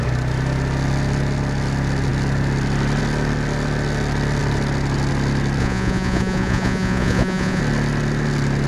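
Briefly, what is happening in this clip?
Off-road vehicle engine running steadily while driving along a dirt trail, its pitch rising and falling slightly with the throttle a few times.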